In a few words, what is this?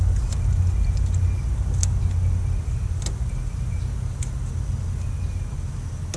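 vehicle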